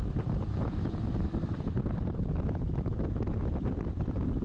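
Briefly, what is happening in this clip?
Motorcycle riding in city traffic, its engine and the rush of the ride running throughout.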